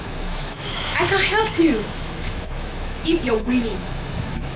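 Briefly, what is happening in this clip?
Crickets chirping in an unbroken high-pitched night drone.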